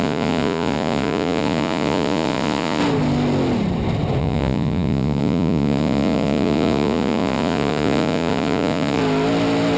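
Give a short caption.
Super stock dirt race car's V8 engine at racing speed, heard from inside the cockpit.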